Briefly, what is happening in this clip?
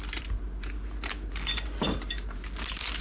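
Plastic bag of cake mix crinkling as it is handled and tipped.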